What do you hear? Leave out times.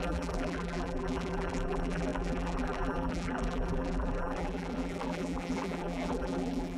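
Specialized Levo electric mountain bike ridden along a gravel trail: steady tyre noise on the gravel, with many small clicks and knocks from the bike jolting over the surface.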